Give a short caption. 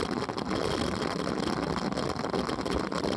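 Wind rushing and buffeting on the microphone of a camera riding along on a road bike descending at speed.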